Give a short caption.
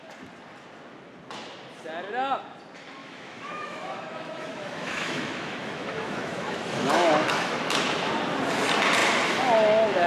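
Live ice hockey heard from the stands: scattered shouts and voices from spectators over sharp knocks of sticks and puck and thuds against the boards.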